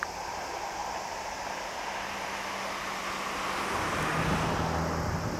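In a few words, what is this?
vehicle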